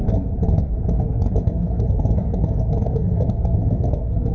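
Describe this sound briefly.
A drag car's engine running steadily as the car rolls along at low speed, a heavy low rumble throughout.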